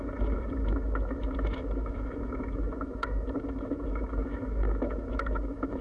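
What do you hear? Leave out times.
Bicycle rolling along a paving-brick path: a steady low rumble of tyres and frame vibration, with scattered sharp clicks and rattles as it goes over the joints.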